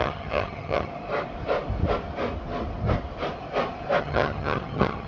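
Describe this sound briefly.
LNER A4 Pacific steam locomotive Union of South Africa passing under power.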